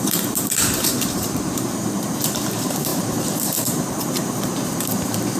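Charred banana-leaf wrapping being peeled open by hand, the leaf giving a few sharp crackles and crinkles, loudest about half a second in.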